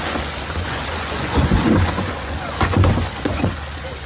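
Slushy ice and water pour out of a plastic paddle boat onto dry leaves as it is tipped up on end, with the leaves crunching underfoot. Several hollow knocks of the plastic hull come in the middle.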